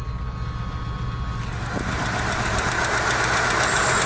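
A 1977 Lincoln Continental's V8 idling steadily on one of its first runs after sitting for about 35 years, its idle tightening up while a few vacuum leaks remain. About one and a half seconds in, the sound changes from inside the cabin to out at the open hood, where it is brighter.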